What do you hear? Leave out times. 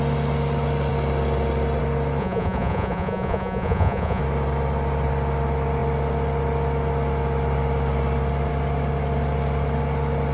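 Heavy-equipment diesel engine running steadily at a constant speed.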